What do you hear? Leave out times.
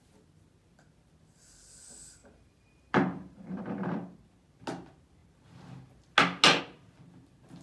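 Table-top knocks and clatters as containers and a spoon are handled and set down.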